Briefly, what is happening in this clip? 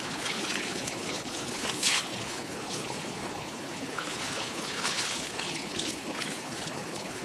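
Steady wind and water noise, broken by a scattering of short splashes and rustles from wading and working baskets in shallow water.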